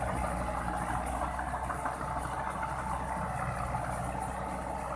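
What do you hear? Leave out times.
New Holland tractor on steel crawler tracks, its diesel engine running steadily as it pulls a rotary tiller through a flooded rice paddy; the sound eases slightly as the tractor draws away.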